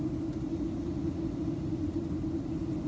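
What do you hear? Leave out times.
Steady cabin noise inside a Boeing 737 in flight: the rumble of engines and airflow heard through the cabin, heaviest in the low range with a strong band just under 400 Hz, unchanging.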